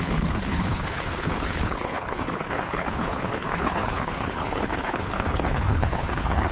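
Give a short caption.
Heavy rain falling steadily on paving and vegetation.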